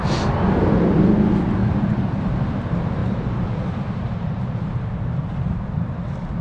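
A road vehicle passing by. Its sound swells to a peak about one and a half seconds in and then fades, falling in pitch as it moves away, over a steady low rumble.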